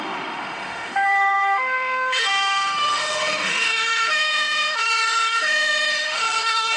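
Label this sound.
siren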